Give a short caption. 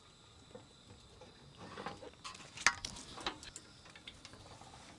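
Camp cooking.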